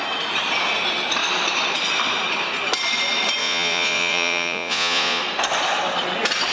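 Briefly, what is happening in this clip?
Heavy iron face-shaped discs clanking and chinking against one another as people walk across them, a dense metallic clatter with many ringing notes. The clatter echoes in a tall bare concrete shaft.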